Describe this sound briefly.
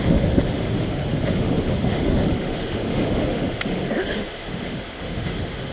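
Bicycle ride on cracked asphalt heard through a handheld action camera: wind buffeting the microphone over the rumble of the tyres, with a few light clicks.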